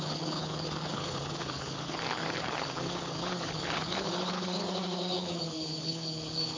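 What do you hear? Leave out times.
DJI Flamewheel F450 quadcopter's electric motors and propellers whining steadily in flight.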